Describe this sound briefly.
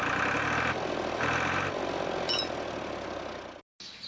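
Tractor engine running in several separate stretches that break off abruptly.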